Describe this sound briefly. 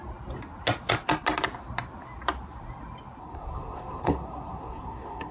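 Hard plastic toy figurines tapped and clacked against a wooden tabletop.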